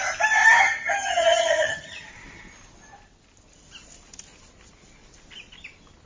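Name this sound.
rooster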